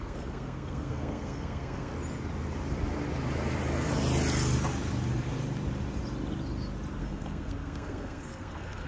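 Riding noise of an electric mountain bike on asphalt under light motor assistance: steady tyre and wind noise with a low hum, and a brief louder rush about four and a half seconds in.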